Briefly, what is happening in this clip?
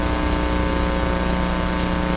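Steady electrical hum with a faint hiss, unchanging throughout, with no other sound.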